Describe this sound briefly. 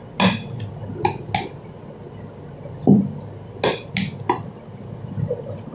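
A spoon stirring and folding sauce-coated chopped fruit in a glass bowl.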